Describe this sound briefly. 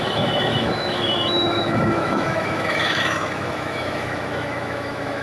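Yamaha MT-15 V2's 155 cc single-cylinder engine running steadily while cruising in fifth gear, mixed with wind and road noise.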